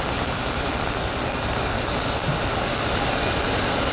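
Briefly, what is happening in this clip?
Steady rushing hiss of steam venting from the standing steam locomotive Frisco 1630, with wind rumbling on the microphone.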